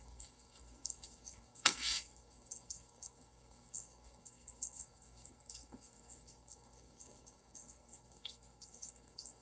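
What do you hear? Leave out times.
Egg-battered eggplant frying in a cast iron skillet.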